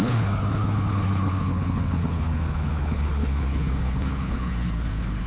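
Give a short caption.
Yamaha FZ-09's 847 cc inline three-cylinder engine through a full Akrapovič exhaust, on the move with wind rush.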